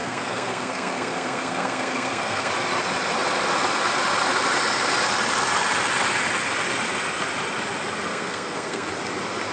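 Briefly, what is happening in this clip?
OO-gauge model trains of Tri-ang and Lima rolling stock running on the layout's track, a steady running noise of wheels and motors.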